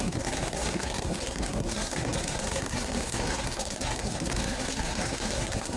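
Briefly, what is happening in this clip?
Riding noise from a moving bicycle: wind buffeting the handlebar-mounted camera's microphone, with tyre rumble on the asphalt path and crackling rattles from bumps.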